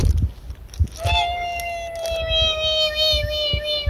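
A faint, thin, high-pitched squeaky call, like a tiny voice, starts about a second in and is held for nearly three seconds, sliding slowly down in pitch.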